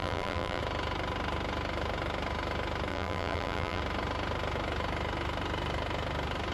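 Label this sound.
engine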